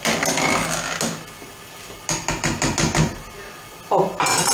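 A quick run of sharp clicks and clinks, about seven in a second, from a kitchen utensil being handled against a pot on the stove.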